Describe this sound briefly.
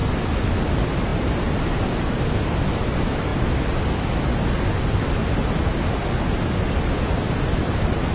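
Waterfall: a steady, unbroken rush of water plunging into a pool and churning over rapids, deep and even throughout.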